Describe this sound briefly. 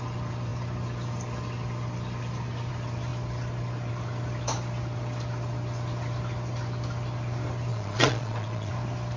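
Steady low hum of running aquarium pumps and filters.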